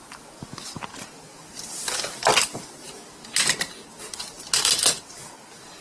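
Handling noises: a brief rustle ending in a sharp click about two seconds in, another click a second later, and a quick cluster of clicks and rattles near the end.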